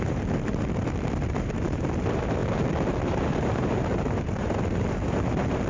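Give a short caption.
Steady wind rush over the camera microphone on a Honda CTX1300 motorcycle cruising at road speed, with the bike's running and road noise beneath it.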